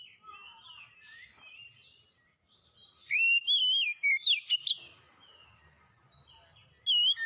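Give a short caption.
Oriental magpie-robin singing.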